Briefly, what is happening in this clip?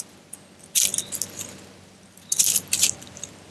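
Dry leaves rustling and crunching in short, irregular bursts as red fox cubs move, sniff and dig about the den.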